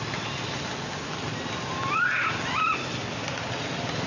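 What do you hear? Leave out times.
Baby macaque crying in short calls that rise and fall in pitch.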